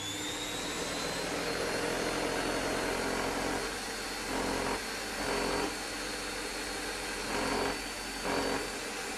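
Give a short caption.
Dirt Devil Platinum 1000 bagged upright vacuum cleaner running, its motor whine rising as the power is turned up, with intermittent rattling that the owner puts down to something loose inside on high power.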